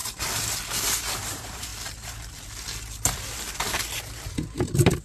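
Cucumber leaves and vines rustling as a hand pushes in among them to pick cucumbers, with a sharp click about three seconds in and a brief louder knock near the end.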